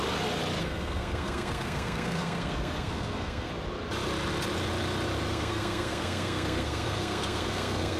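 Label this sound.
machinery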